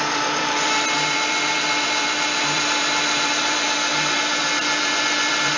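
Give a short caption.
Pratt & Whitney Model B 12×30 engine lathe running under power, its gearing giving a steady whine with a low pulsing beat, while the tool takes a cut in the oiled metal workpiece on power feed.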